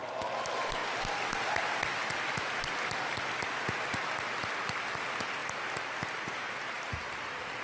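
Audience applause, with sharp, louder single claps close to the microphone from the speaker clapping at the podium. The close claps are strongest in the first couple of seconds and then thin out, while the applause fades slightly toward the end.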